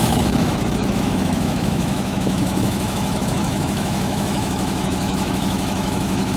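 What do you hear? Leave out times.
1973 Chevrolet C65 truck's 427 cubic-inch V8 gas engine idling steadily.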